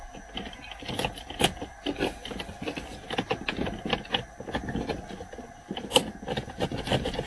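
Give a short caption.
Irregular plastic clicks, taps and scrapes as a plastic trim pry tool works a Toyota Wish's dashboard air-con vent and its clips loose.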